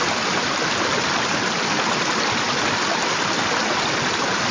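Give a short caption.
Small, shallow natural stream running over a little cascade: a steady, unbroken rush of flowing water, bright and hissy with little low rumble.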